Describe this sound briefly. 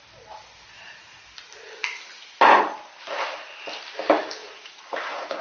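Hands kneading a dry, crumbly flour dough in a plastic bowl: soft squishing and rustling, with irregular knocks of hands and bowl.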